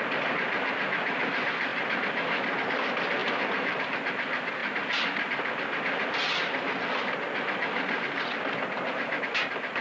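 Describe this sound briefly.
Steam train running at speed, its wheels clattering over the rails in a fast, steady rhythm.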